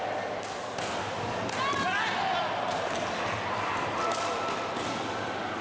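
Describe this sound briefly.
Many taekwondo kicks smacking against handheld kick paddles, a constant scatter of sharp slaps from pairs practising all over the hall, with a crowd of voices and shouts underneath.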